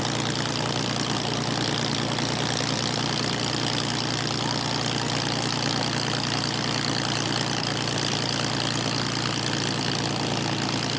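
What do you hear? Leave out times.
Supermarine Spitfire Mk IX's Rolls-Royce Merlin V12 engine running steadily at idle.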